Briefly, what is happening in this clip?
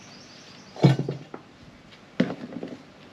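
Knocks and rustles of hands working plants and potting soil into a flower pot standing on a wooden table, in three short bursts.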